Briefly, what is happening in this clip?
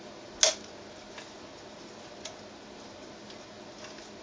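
Small, sharp metal clicks and clinks, a handful of them louder, from an Allen key and the small screws being backed out of a Prusa i3 MK3's heatbed and set down, over a steady hum.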